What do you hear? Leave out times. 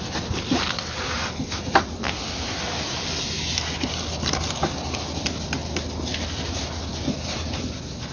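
A microfibre cloth rubbing over the spokes and rim of an alloy wheel: a faint scrubbing hiss with scattered light clicks.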